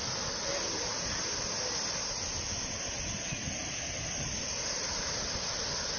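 Water pouring over a low weir into a river, a steady rushing noise, with wind buffeting the microphone in uneven low gusts.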